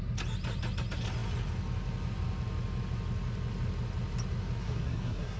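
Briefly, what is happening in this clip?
Vehicle engine idling with a steady low rumble.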